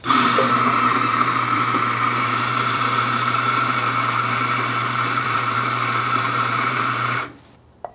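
Eureka Mignon Libra espresso grinder's motor and 55 mm burrs grinding coffee for about seven seconds: a steady whir over a low hum that cuts off abruptly when the grinder stops itself at its 16 g target weight. A few light clicks of handling follow near the end.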